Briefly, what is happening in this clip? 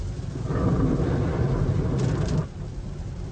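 Inside the cabin of a Hyundai Ioniq 5 electric car driving on a wet road in rain: a steady low tyre-and-road rumble with the hiss of water and rain, and no engine note.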